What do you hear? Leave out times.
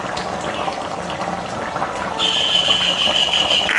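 Mutton curry boiling in a kadai just after hot water was added, a steady bubbling and sizzling with a few sharp knocks of a utensil against the pan.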